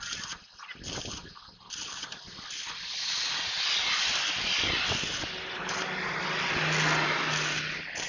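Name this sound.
arc welder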